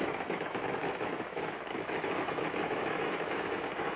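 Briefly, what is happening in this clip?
Firecrackers going off.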